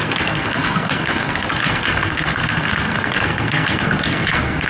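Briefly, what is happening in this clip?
Model subway trains running on a toy-train layout: a fast, irregular clatter of small metal wheels clicking over rail joints and turnouts, over a steady electric motor hum and whine.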